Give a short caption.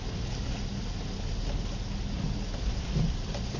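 A 1998 Chevy Blazer's engine runs low and steady as the truck crawls over a rocky creek-bed trail, heard from inside the cab.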